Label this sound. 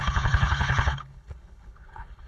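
airsoft gun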